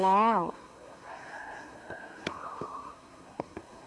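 A rooster crowing faintly, one long call of almost two seconds, with a sharp click partway through.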